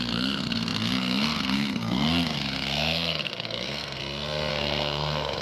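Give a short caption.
Piston engine of a radio-control 3D aerobatic model plane, its pitch rising and falling with constant throttle changes through low hovering manoeuvres.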